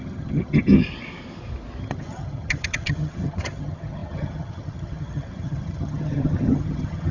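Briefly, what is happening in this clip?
Wind buffeting the microphone of a handheld camera on a moving bicycle.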